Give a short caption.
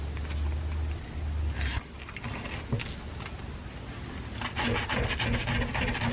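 Sandwich-making sounds on a wooden cutting board: soft rubbing and squeezing.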